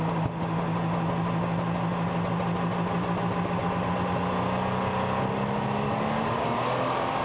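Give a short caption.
Outlaw-class pulling tractor engine at full throttle through a full pull, heard from on board.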